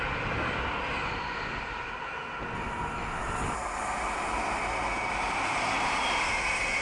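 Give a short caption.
Container wagons of an intermodal freight train rolling past at speed.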